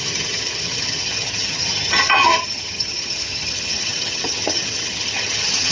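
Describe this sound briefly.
Oil sizzling steadily in a pan of sautéed onion, tomato and garlic as boiled colocasia (taro) pieces are tipped in.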